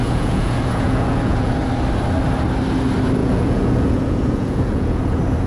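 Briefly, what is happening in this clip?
Steady drone of a parked airliner's turbine machinery, with a constant hum and a faint high whine running under it.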